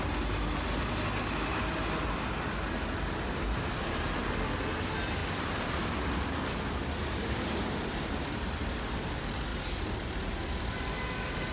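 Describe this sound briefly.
Road traffic heard from the open back of a moving truck: a steady low rumble of engines and road noise.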